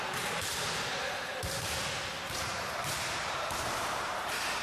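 Basketballs bouncing on a hardwood gym floor at irregular moments, with people's voices in the gym hall.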